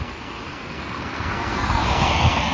Soundscapes > Urban
auto20 copy
car, traffic